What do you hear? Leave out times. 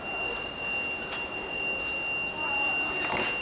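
Railway coach coupling gear being handled between two passenger carriages.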